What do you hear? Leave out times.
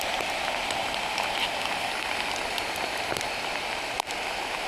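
Swollen river in flood rushing past in a steady wash of water noise.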